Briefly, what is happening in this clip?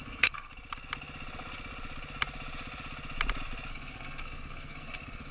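Dirt bike engine running at low revs over rough trail, with scattered knocks and clatter.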